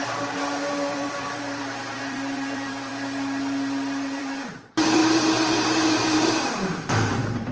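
Countertop blender motor running steadily, blending kale, apple and water into a green juice. About five seconds in it cuts off abruptly and comes back louder and higher-pitched, then near the end the motor winds down with a falling pitch.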